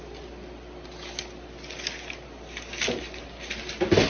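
Cardboard shipping box being lifted and moved: a few light knocks, then a louder knock and rustle about three seconds in and the loudest thump and rustle about four seconds in.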